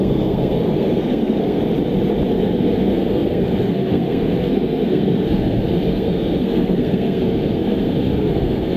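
A steady, loud rushing roar with no breaks or rhythm.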